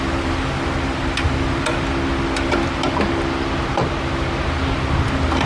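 A steady mechanical hum at one constant pitch, with a low rumble under it that cuts off suddenly near the end, and a scattering of light clicks.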